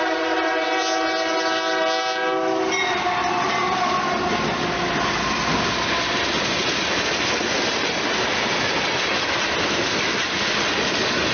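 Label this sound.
train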